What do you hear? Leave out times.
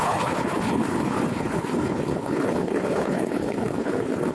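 Class 55 Deltic diesel locomotive pulling a passenger train away, its twin Napier Deltic two-stroke engines working under load, mixed with the coaches rolling on the rails. The sound slowly fades.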